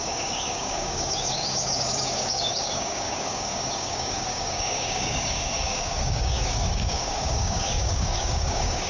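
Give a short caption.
Steady drone of insects in two unbroken high pitches, with a few short bird chirps.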